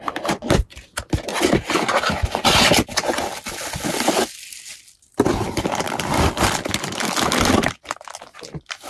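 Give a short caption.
Thin clear plastic bag crinkling and rustling as it is handled and pulled open, in several bursts with short silent gaps between them.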